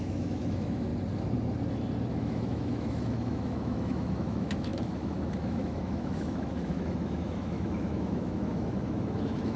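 An engine running steadily nearby, a low, even drone.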